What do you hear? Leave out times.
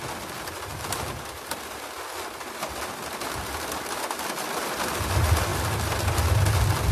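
Steady rain during a thunderstorm.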